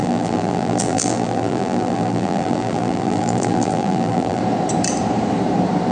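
Metal surgical instruments, a needle holder and forceps working a suture through skin, give two pairs of sharp clicks, about a second in and again about five seconds in, over a steady background hum.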